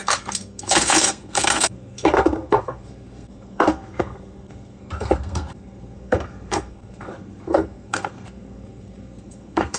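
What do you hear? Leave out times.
Stainless steel cutlery clinking as forks, spoons and knives are put back by hand into a drawer organizer, a run of irregular sharp clinks in small clusters with short pauses between.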